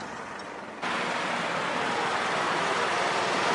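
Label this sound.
vehicle engine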